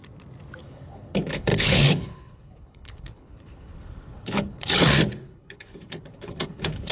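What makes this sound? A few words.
cordless drill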